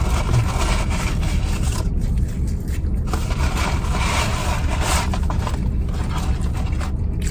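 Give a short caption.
Close-up eating noises and the rub and scrape of a paper French-fry carton being handled.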